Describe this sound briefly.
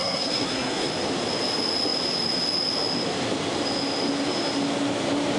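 JR 185 series resistance-controlled electric train pulling out and rolling past along the platform: a steady rumble of wheels on rail.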